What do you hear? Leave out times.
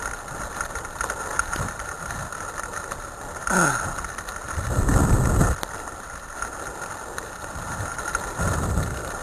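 Wheels of a dog-drawn training rig rolling over a dirt and gravel track, a steady rumble and rattle.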